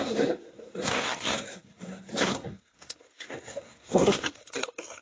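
Large black plastic garbage bag full of plastic bottles rustling and crinkling in irregular bursts as it is handled and its top gathered together to be tied.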